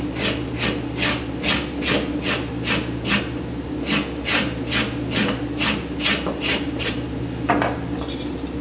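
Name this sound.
knife scraping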